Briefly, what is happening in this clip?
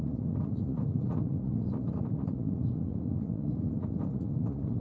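Steady, heavily distorted roar of an Airbus A330-300 cabin on final approach, engine and airflow noise heard from a window seat behind the wing, with a few faint clicks scattered through it.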